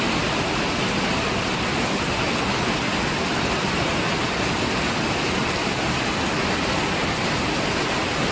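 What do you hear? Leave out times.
Steady rain falling on broad leaves and foliage: an even hiss throughout.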